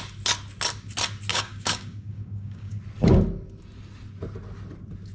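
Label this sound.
pepper mill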